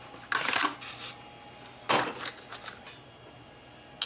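Small cardboard SSD retail box being opened by hand: a scrape and rustle about half a second in, then a sharp click about two seconds in and a few lighter clicks as the drive is taken out.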